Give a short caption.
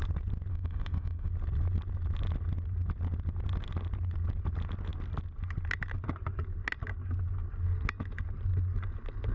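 Riding noise from travelling along a rough grass and dirt trail.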